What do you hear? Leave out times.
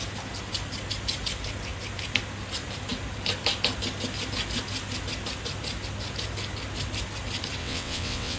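A thin stick scratching and tapping inside a small plastic cup of silicone as it is stirred.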